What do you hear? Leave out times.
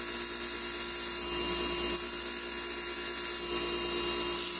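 Electric motor driving a polishing wheel, running steadily with a constant whine.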